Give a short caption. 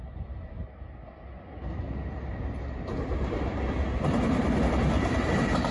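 JR Freight container train passing at speed.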